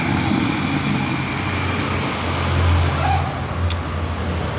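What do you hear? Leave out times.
Street traffic.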